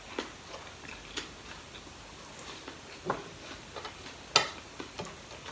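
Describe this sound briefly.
Eating by hand from a ceramic plate: scattered clicks and taps of fingers and food against the plate, mixed with chewing.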